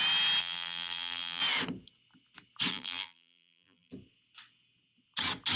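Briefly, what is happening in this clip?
Cordless brushless drill whining as it bores a small hole through a plastic kayak hull, run in stops and starts.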